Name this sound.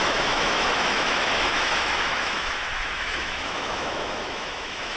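sea waves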